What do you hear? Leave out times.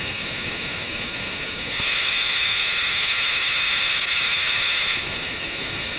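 Electric wood router running and cutting hardwood, a steady high-pitched whine that changes character several times as one cut gives way to another.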